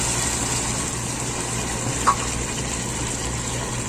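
Pineapple juice being poured in a stream into a pan of cooking chicken and potatoes, a steady splashing pour, with one short clink about two seconds in.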